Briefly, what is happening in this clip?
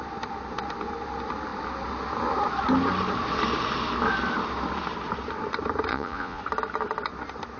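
Airflow over a hang glider in flight.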